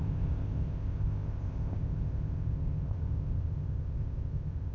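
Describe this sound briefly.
Low, steady rumble of a car driving on city streets, heard from inside the cabin.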